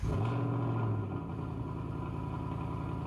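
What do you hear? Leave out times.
Cold start of a 2024 Ford Mustang GT's 5.0-litre Coyote V8: the starter cranks briefly.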